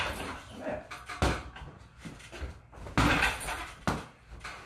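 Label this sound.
punching bag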